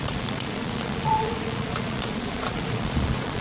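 iPhone 4S giving its brief, faint charging chime about a second in, the sign that it has started charging from the solar panel's USB port. A few faint clicks of the cable and phone being handled come before and after it.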